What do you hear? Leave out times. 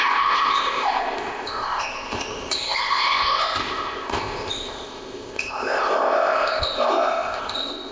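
A handball bouncing on the sports-hall floor, with shouting voices and short high squeaks scattered through the play, all echoing in a large hall.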